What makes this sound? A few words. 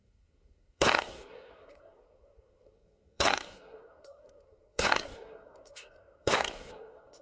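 pistol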